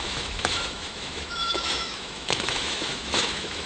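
Leafy vines rustling and stems snapping as they are pulled up by hand, with three sharp crackles: one near the start, then two in the second half. Midway a short, steady-pitched animal call sounds briefly.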